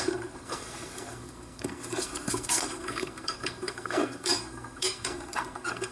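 Hands handling a turntable's rubber mat and plastic 45 RPM adapter on its metal platter: scattered light clicks and knocks, with sharper knocks nearly three seconds in and again around four and a half seconds in, over a faint steady hum.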